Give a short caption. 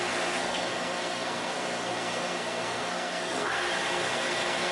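Hydraulic power unit of a 1,018-ton up-acting press running steadily: the electric motor and pumps make a hum with several fixed tones.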